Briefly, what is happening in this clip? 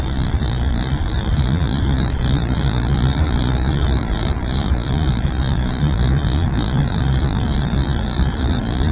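Chorus of crickets chirping steadily in fast, even pulses, over a low steady rumble.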